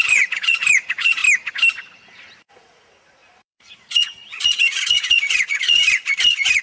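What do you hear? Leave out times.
Grey francolin calling.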